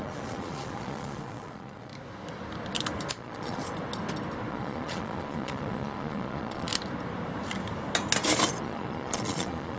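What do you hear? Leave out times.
A metal barbecue bucket being handled.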